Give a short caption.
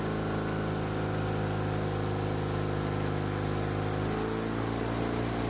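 Motorboat engine running steadily at low speed as it keeps pace alongside a rowing shell.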